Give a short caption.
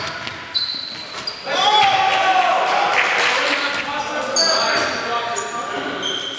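A basketball bouncing on a gym floor amid sneaker squeaks, with players' voices echoing in the hall.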